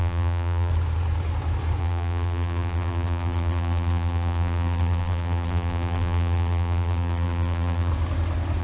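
Pulling truck's engine idling with a steady, deep low rumble as the truck rolls slowly on the track.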